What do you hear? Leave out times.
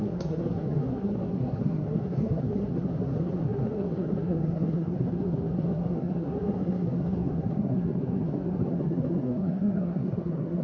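Bus engine idling steadily, heard from inside the passenger cabin while the bus stands in traffic.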